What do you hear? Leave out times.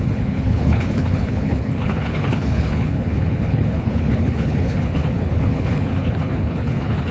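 Inside a moving city bus: steady drone of the drivetrain and tyre noise on the road.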